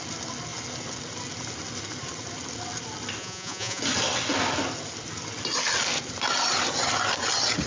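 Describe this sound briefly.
Thick tomato meat sauce simmering in a large pot with a steady low hiss, and a ladle scooping through it to skim off the oil.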